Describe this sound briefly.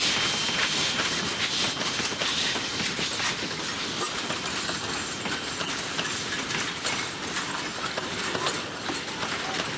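Steam train running along the track.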